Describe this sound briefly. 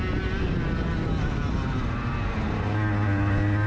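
IAME KA100 kart's 100cc two-stroke engine at racing speed, heard from onboard the kart.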